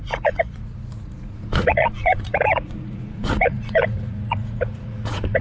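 Metal detector giving a string of short pitched target tones and chirps as the coil sweeps, with a few sharp clicks in between.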